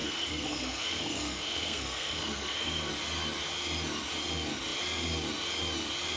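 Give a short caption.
Angle grinder with a toothed wood-carving disc hollowing out a damp cherry-wood blank. Its motor whine wavers as the disc bites into the wood and eases off in repeated passes, and the damp wood clogs the disc.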